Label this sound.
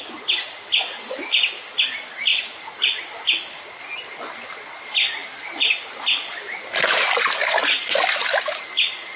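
chirping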